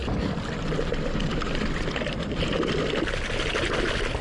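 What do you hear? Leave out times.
Hands swishing and rubbing in shallow river water at the bank, splashing, over the rush of the flowing river.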